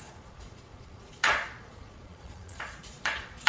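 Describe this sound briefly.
Light metallic ticks from fly-tying tools at the vise.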